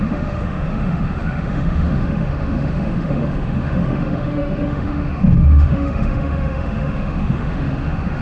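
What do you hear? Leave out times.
Citadis 302 tram running along its track, heard from inside the driver's cab: a steady low rumble of wheels on rail.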